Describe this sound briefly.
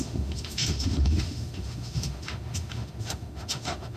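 An adult German shepherd, a German shepherd puppy and a miniature American shepherd playing on a hardwood floor: panting, with many short clicks and scrabbling of claws on the boards and a few louder knocks.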